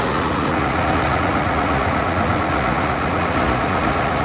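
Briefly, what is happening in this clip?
Heavy diesel engine of a screw-piling rig running steadily at a constant pitch.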